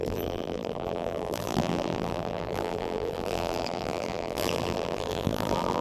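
Badminton rackets striking a shuttlecock in a rally: several sharp cracks, the loudest about one and a half seconds in, with short high squeaks of court shoes and voices around the hall.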